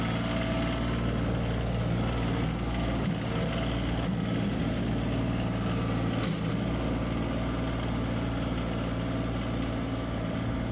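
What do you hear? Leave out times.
Kioti CX2510 compact tractor's three-cylinder diesel engine running steadily as it works a front loader.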